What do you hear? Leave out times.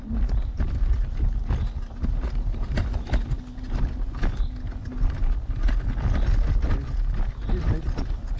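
Heavy electric scooter jolting over a rough dirt forest road: a continuous low rumble with irregular knocks and rattles as the scooter shakes over the bumps.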